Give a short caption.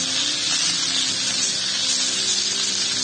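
Sausages sizzling on a hot stainless-steel barbecue hotplate, a steady hiss.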